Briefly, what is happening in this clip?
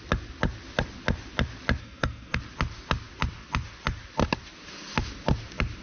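Batoning firewood.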